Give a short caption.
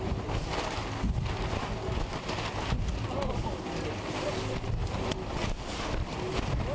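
Small motorboat's engine running steadily at speed under a dense rush of water, with spray splashing up over the side and onto the boat.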